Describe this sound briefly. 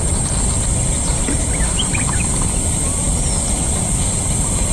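Wind rumbling on the microphone over a continuous high-pitched insect drone.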